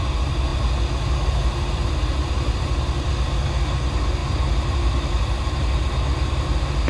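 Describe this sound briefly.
Cessna 172's piston engine and propeller droning steadily in flight, heard from inside the cockpit.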